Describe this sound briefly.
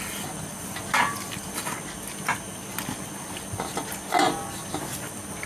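Eating by hand from a steel plate: a handful of scattered sharp clicks and taps.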